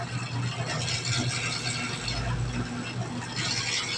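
Electric dough roller running: a steady motor hum under a clattering, ratchet-like gear noise, which gets louder about a second in and again near the end while dough is fed between the rollers.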